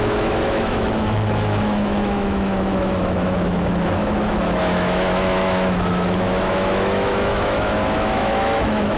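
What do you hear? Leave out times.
A Volkswagen GLI touring race car's engine running hard, heard from inside the cockpit as a loud, steady drone.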